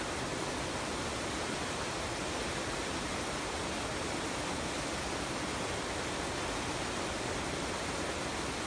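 Water rushing steadily over a low river weir, an even, unbroken rush that fades out quickly near the end.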